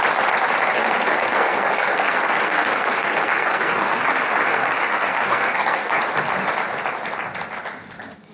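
Audience applauding, a dense steady clapping that tapers off and dies away about seven and a half seconds in.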